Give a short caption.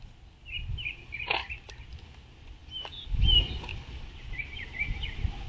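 Small songbirds chirping in the background, with a few sharp taps and clicks as a blue jay works at a plastic tray feeder of seeds.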